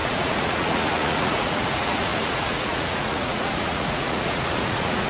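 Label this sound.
ocean surf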